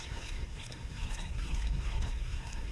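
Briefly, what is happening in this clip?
Wind rumbling on the microphone, with small irregular splashes and ticks of water lapping against a kayak's hull.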